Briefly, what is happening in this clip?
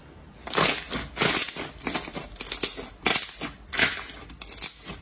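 Hands squeezing, pressing and stretching slime, including fluffy cloud slime and a glossy clear slime, with rapid crackling and popping squishes.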